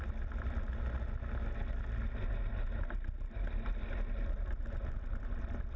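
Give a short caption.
Go-kart engine running steadily at speed around the track, heard from a camera on the kart's front fairing, with a strong low rumble of wind and road noise underneath.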